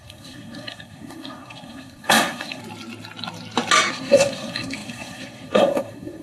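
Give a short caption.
Kitchenware knocking and clinking: a handful of separate sharp knocks.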